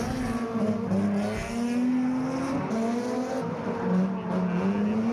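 Drift car's engine revving up and falling back several times as it slides around the course, with tyres screeching over it.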